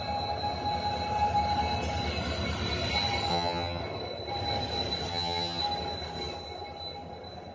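Indian Railways WDP4D EMD diesel locomotives passing, their two-stroke V16 engines' rumble loudest about one and a half seconds in and fading toward the end, with steady high-pitched whines on top.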